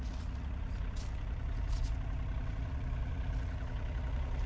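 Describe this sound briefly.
Takeuchi TB235-2 mini excavator's diesel engine running steadily.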